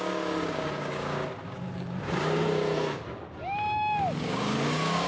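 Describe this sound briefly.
Mud-drag jeeps and pickup trucks revving hard as they race through a mud pit, engine pitch rising and falling with each run.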